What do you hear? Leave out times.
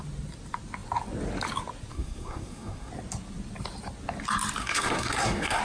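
Border collie chewing a fish-shaped dog biscuit.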